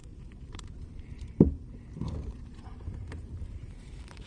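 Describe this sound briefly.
Scattered knocks, scrapes and sharp clicks from a landed fish and fishing gear being handled on a small boat's deck.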